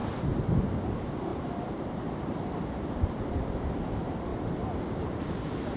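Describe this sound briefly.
The Kaveri River in flood, fast turbulent water rushing as a steady, even noise, swollen by a huge discharge from the KRS dam. Its tone shifts slightly a couple of times.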